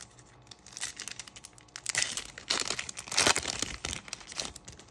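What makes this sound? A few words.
foil wrapper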